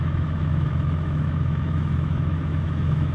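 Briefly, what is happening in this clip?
A BM-Volvo tractor's diesel engine and the Dronningborg D1200 trailed combine harvester it pulls, running steadily as the combine threshes barley. The engine holds an even, unchanging pitch under load, with the combine's machinery humming over it.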